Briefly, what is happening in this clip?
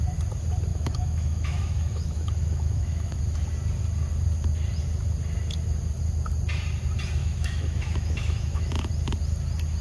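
A long-tailed macaque eating a ripe mango: scattered wet smacks and clicks of biting and chewing over a steady low rumble.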